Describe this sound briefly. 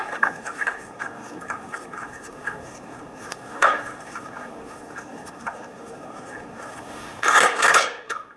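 Small steel bolts and a metal plate clinking and rattling as the bolts are started by hand into the lower control arm, with short runs of rapid clicking.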